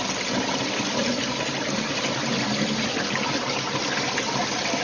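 Water trickling and running steadily in a live fish tank.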